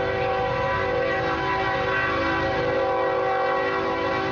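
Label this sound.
train horn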